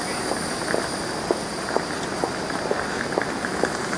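High heels clicking on cobblestone paving at a walking pace, about two steps a second, over the steady rolling rumble of a suitcase's wheels on the stones.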